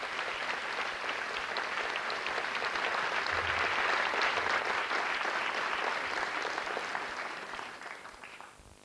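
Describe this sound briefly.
Theatre audience applauding.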